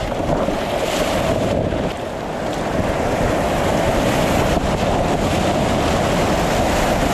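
Rushing whitewater of a river rapid, a loud, steady wash of water noise, with wind buffeting the microphone.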